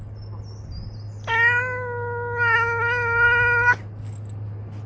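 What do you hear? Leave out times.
Domestic cat meowing.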